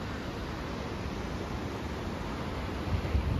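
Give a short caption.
Steady rushing roar of the Salto São Francisco waterfall, a 196 m drop, heard from near its base.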